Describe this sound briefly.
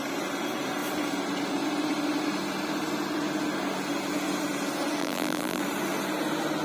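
Construction-site noise: a steady machine engine hum with indistinct voices of workers talking.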